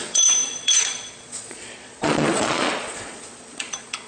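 Metal-on-metal clinks as the oil pump is worked against the engine block: two sharp clinks with a brief ringing in the first second, then a longer rattling clatter about two seconds in. The pump will not seat fully because the lock washer on the oil pump driveshaft is in the way.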